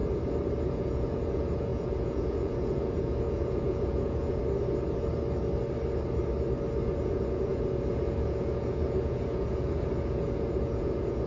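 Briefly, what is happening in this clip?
Cooling fan of the unit loading a 40-cell 18650 scooter battery pack at about 23 amps, running steadily with a hum.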